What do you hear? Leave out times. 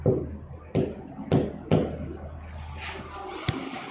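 Writing on a board.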